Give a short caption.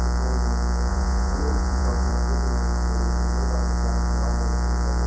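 Steady electrical mains hum with a stack of higher overtones, carried at a low level on the lecture-hall microphone recording.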